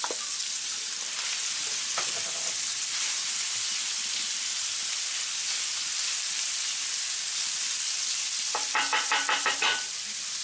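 Diced bacon and onions sizzling steadily in a hot cast-iron pan, stirred with a wooden spatula. Near the end comes a quick run of about seven short, evenly spaced strokes.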